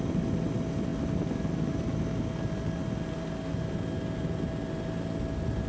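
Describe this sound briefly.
Helicopter running steadily, heard from aboard: a high, steady whine and several held tones over a dense low drone.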